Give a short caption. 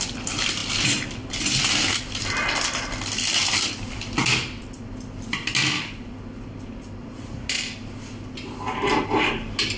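Metal parts clinking, knocking and scraping as a fan, wire fan guard and long mounting screws are handled against the aluminium finned body of an air-cooled diffusion pump. The clinks come off and on.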